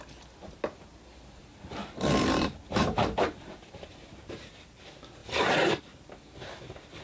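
Off-camera handling noise: a light click, then a few short rasping, rubbing strokes, the loudest about two and a half seconds in and another about five and a half seconds in.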